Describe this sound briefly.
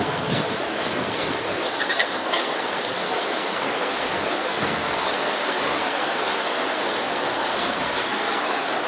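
Steady outdoor background hiss with faint, scattered high bird chirps.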